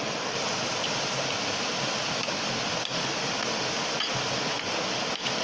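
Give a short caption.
Steady rush of shallow stream water flowing over rocks.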